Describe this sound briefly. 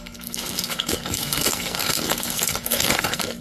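Foil-lined potato chip bags crinkling and rustling as they are handled and shuffled about, an irregular run of sharp crackles.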